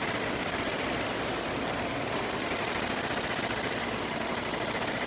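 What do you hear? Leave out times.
Concrete breakers hammering continuously and rapidly on reinforced concrete, with machine engines running underneath.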